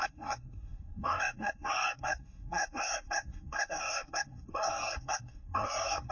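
Goose honks and clucks, loud and close, in quick runs of several calls each with short breaks between.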